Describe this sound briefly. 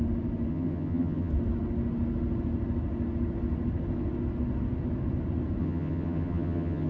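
Car driving along a city street.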